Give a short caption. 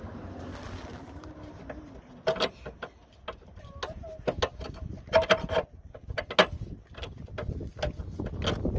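Diesel fuel filter and its metal bracket being fitted back into place by hand in a car's wheel arch: scattered clicks and knocks of metal and plastic parts being handled and seated.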